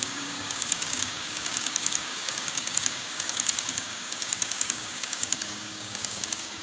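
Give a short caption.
Model 583 series train running along the layout's track, its wheels making a quick, uneven stream of light clicks over a faint low hum.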